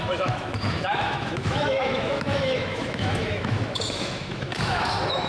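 Basketball being dribbled, a series of sharp bounces on a gym floor, with players' voices and brief high sneaker squeaks from about three and a half seconds in, all echoing in a large sports hall.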